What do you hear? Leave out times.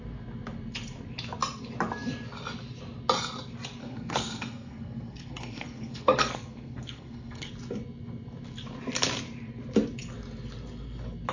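Eating sounds.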